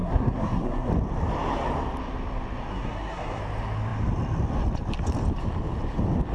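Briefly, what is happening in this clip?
Wind buffeting a chest-mounted action camera's microphone on a moving bicycle: a steady, loud, low rushing noise.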